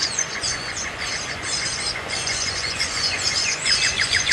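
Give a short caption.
European starling nestlings begging inside a tree-cavity nest as an adult comes in to feed them: a run of harsh, rasping calls mixed with fast buzzy rattles.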